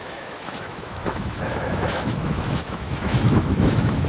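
Footsteps through dry heather and grass, a few soft crunches, with wind rumbling on the microphone that builds from about a second in.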